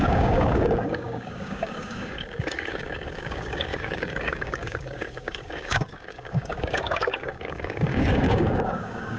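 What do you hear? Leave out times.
Underwater sound at a spearfisher's camera.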